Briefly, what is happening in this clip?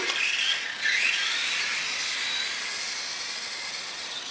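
Electric radio-controlled truck's motor whining high, its pitch rising and falling with the throttle, over a hiss of tyres on the wet pavement.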